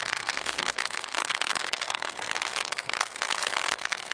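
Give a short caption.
Rain falling on an umbrella held just overhead: a steady, dense crackle of many small drop impacts that keeps up at an even level.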